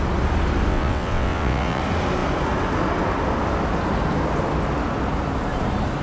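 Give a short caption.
A taxi pulling away from the curb and driving off, heard as a steady rush of car and street traffic noise.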